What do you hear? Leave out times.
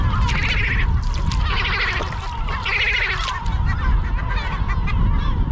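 Gulls calling.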